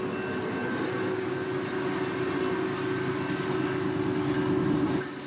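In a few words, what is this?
train horn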